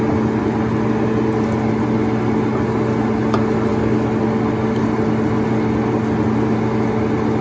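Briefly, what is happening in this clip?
Steady fan-like hum and hiss over a pan of pork afritada simmering on the stove, with a few faint clicks of a wooden spatula.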